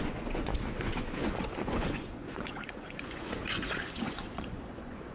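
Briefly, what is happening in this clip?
Creek water sloshing around a landing net with a small trout splashing in it, mixed with irregular clicks and knocks from handling the net and hemostats during unhooking.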